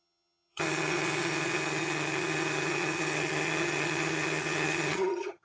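Small airbrush compressor switching on about half a second in and running with a steady hum for about four seconds, charging a CO2-to-PCP converted air rifle, then cutting off. A brief loud burst of noise comes at the very end.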